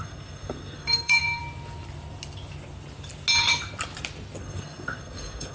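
Metal spoon clinking against a ceramic bowl twice, about two seconds apart, each clink ringing briefly; the second is the louder.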